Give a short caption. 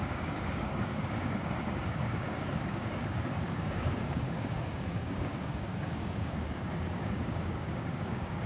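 Small creek flowing over rocks: a steady, even rushing noise that holds constant throughout.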